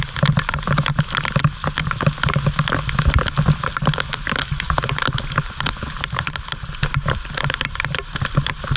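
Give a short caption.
Heavy rain shower pelting a river's surface among mangroves: a dense, steady patter of raindrops, with many close, sharp drop hits.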